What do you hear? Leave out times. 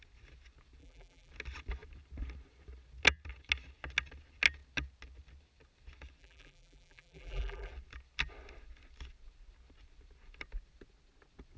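Handling noise on an action camera as it is moved about.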